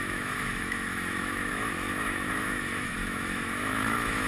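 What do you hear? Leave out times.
Off-road dirt bike engine running under load, its pitch rising and falling with throttle and gear changes, heard from the rider's helmet.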